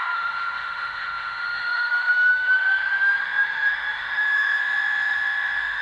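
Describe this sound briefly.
ESU LokSound decoder's diesel locomotive sound, played through the speaker of an HO scale WAGR L class model.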